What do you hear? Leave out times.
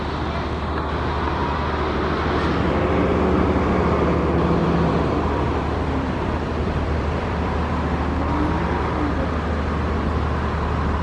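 Pikes Peak Cog Railway rack railcar running on the cog line, with a steady low engine drone and the rumble of wheels on rails and points, and a couple of sharp clicks.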